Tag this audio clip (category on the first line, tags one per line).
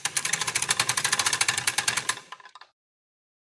Sound effects > Other mechanisms, engines, machines
chain
gears
loadingdoor
machinery
mechanical